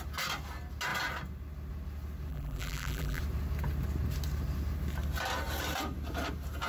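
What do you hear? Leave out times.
Metal clanking and scraping in three bouts as a drooping pickup drive shaft is worked by hand underneath the truck, over a steady low engine hum.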